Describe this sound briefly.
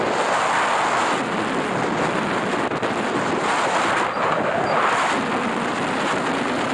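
Wind rushing over the microphone of a motorcycle riding at highway speed, with road and engine noise beneath it.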